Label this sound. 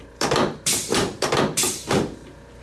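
chiropractic treatment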